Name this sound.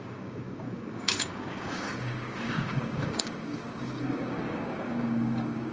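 clicks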